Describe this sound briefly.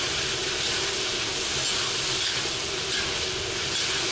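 Pieces of lamb and bone frying in hot oil in a large plov kazan, giving a loud, steady sizzle as they are stirred with a skimmer: the first stage of cooking plov.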